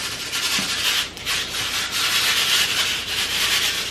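A steady, grainy rustle of small seeds being shaken out of paper seed packets onto trays of damp potting soil, with light crinkling of the packets.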